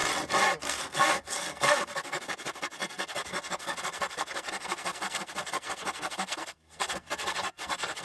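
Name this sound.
handsaw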